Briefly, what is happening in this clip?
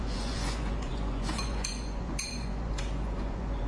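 Chopsticks clicking and scraping against a bowl and plate while someone eats, with scattered short clicks and chewing sounds.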